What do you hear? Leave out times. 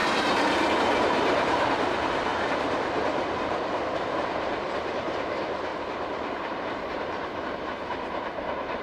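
CSX intermodal freight train's cars rolling past, the wheels running steadily on the rails.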